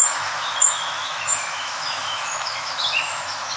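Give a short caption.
Woodland songbirds singing: a series of sharp, very high chirps repeated several times, among quicker warbling phrases, over a steady rushing hiss.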